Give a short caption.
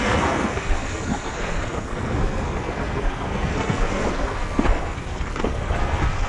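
Small surf waves washing up onto the beach at the water's edge, with wind buffeting the microphone.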